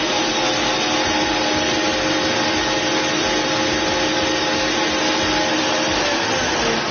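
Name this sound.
blender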